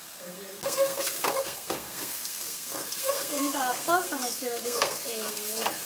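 A spatula stirring and scraping onions, chillies and spices frying in oil in an aluminium pot, with a steady sizzle. The scraping strokes start about a second in and repeat irregularly. This is the tempering frying before the chicken goes in.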